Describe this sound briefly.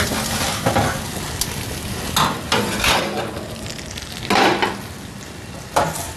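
Metal cookware clattering and knocking on a commercial range as a pan of roasted acorn squash is taken out of the oven with a towel and set on the stovetop.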